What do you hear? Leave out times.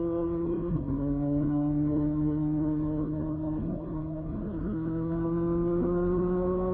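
Triumph Street Triple S three-cylinder engine through an SC-Project SC1-R slip-on exhaust with its dB-killer fitted, under way and pulling through the gears.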